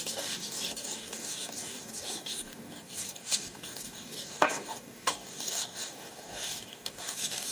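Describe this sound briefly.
Wire whisk beating thick tempura batter in a stainless steel pan: rapid wet stirring with the wires scraping and clicking against the metal.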